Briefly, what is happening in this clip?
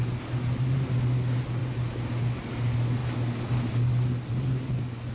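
Towing boat's engine running steadily under way, a low, even drone, over the rushing of its churning wake.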